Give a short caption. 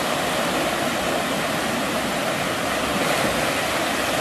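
Small waterfall on a stream pouring into a pool: a steady, constant rushing of water.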